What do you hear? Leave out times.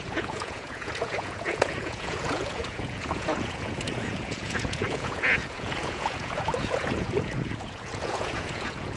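Mallard ducks quacking at intervals, short scattered calls over steady outdoor background noise.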